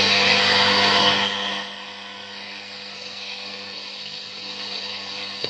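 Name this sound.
radio static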